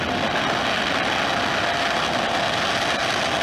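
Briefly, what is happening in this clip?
Twin-engine widebody jet airliner's engines going to takeoff power.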